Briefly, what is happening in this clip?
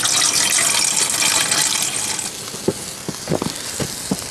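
Sausages sizzling on a wire grill grate over an open wood fire.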